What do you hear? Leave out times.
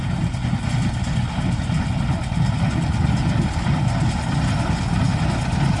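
An engine running steadily.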